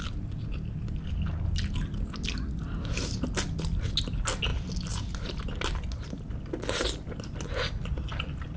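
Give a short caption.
Close-miked chewing of soft soup foods (meatballs, crab sticks and shrimp), with many short mouth clicks scattered throughout over a steady low rumble.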